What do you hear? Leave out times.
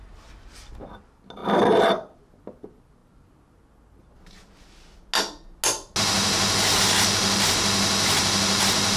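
Belt grinder grinding the steel of an old file.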